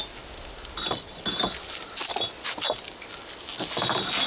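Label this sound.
bricks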